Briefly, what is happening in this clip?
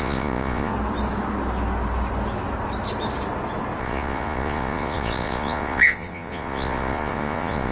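Birds chirping in short, high notes scattered here and there.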